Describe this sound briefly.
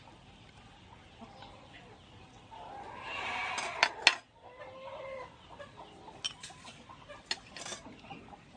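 Chickens clucking.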